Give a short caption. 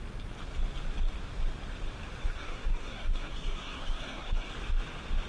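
Wind buffeting the microphone in gusts over waves washing and breaking on shore rocks, with a couple of faint sharp ticks.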